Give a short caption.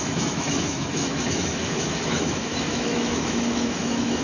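An engineering train of flat wagons loaded with used track rolls past at speed, its wheels clattering over the rail joints.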